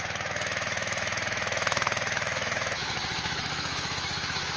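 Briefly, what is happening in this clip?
Mini three-wheeled tractor's engine running steadily with a fast, even beat while its rear-mounted rotavator tills the soil.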